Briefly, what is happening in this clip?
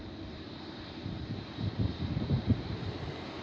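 Jet engines of a Boeing 747 freighter running steadily at low taxi power as it rolls slowly along the runway.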